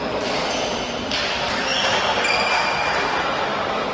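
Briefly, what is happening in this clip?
Badminton-court shoes squeaking in short high chirps on a sports-hall floor during play, with a few sharp knocks. Indistinct voices echo in the large hall.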